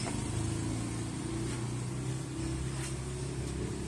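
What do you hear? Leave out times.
Ginger cat meowing.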